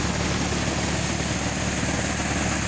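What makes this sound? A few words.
thresher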